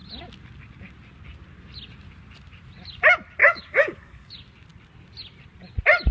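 A puppy gives three short, loud yaps in quick succession about three seconds in, then another short burst of yaps around six seconds, together with a low bump on the microphone that stops abruptly.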